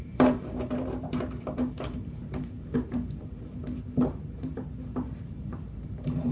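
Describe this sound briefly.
Knocks and clicks of a bathtub drain plug and hand tools being handled against the tub, irregular.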